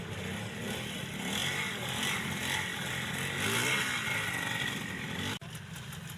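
Vintage trials motorcycle engine revving up and down as the bike picks its way over rocks. About five and a half seconds in the sound cuts off abruptly, and a motorcycle engine runs on at steadier, lower revs.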